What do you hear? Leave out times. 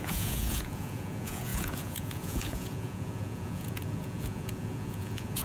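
Shrink-wrapped firework battery boxes being handled and shifted inside a cardboard carton: scattered taps and knocks.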